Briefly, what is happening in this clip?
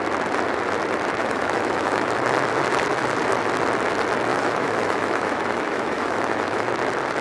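Wind rushing over the microphone of a bike-mounted camera on a fast road-bike descent: a steady rushing noise that slowly grows louder as the speed climbs from about 32 to 46 mph.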